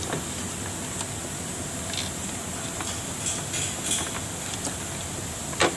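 A few light clicks and knocks of a plastic upper radiator cover being handled and fitted into place over the radiator, over a steady hiss; the loudest knock comes about five and a half seconds in.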